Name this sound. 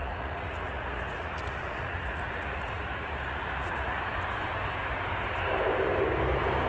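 jet engine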